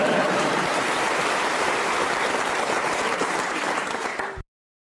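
Audience applauding at the end of a comedy sketch, cut off abruptly about four and a half seconds in, followed by dead silence.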